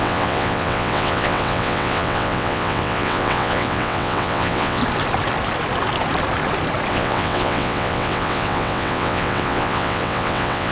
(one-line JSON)
{"title": "nasino, pennavaire, water sounds", "date": "2009-07-27 13:39:00", "description": "different water sounds of the river pennavaire\nsoundmap international: social ambiences/ listen to the people in & outdoor topographic field recordings", "latitude": "44.11", "longitude": "8.03", "altitude": "487", "timezone": "Europe/Berlin"}